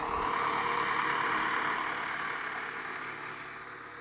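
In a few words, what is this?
tractor engine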